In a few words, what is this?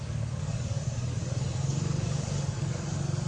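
vehicle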